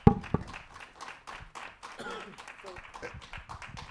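Audience clapping after a speaker finishes. A sharp thump about a quarter second in, the loudest sound, as a live handheld microphone is set down on a table.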